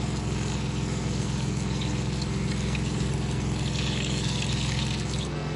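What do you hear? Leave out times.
Garlic and ginger sizzling and crackling in hot oil in a wok while a spatula stirs them, over a steady low mechanical hum.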